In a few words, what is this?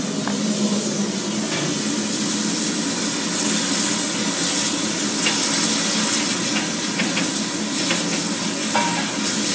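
steam locomotive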